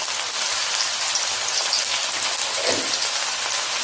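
Sliced onions frying in coconut oil in a kadai: a steady sizzle with fine crackling as they sauté to soften.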